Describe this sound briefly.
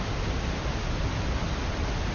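Continuous heavy rain as a dense, steady hiss with no separate drops or thunderclaps standing out.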